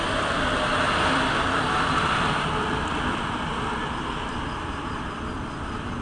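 Steady whirring hum of a Deutsche Bahn ICE high-speed trainset standing at the platform, its cooling fans and electrical equipment running, with a few faint steady tones. It eases slightly over the seconds.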